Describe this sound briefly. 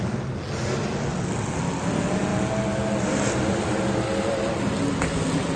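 Several demolition derby cars' engines revving up and down as they ram one another, with occasional crashes of metal on metal.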